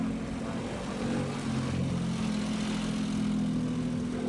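Lowered kei truck's small engine running as it rolls slowly past at low speed: a steady low drone that shifts a little in pitch.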